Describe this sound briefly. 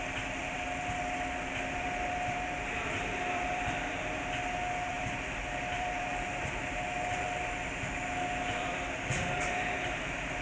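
PCB assembly machinery running.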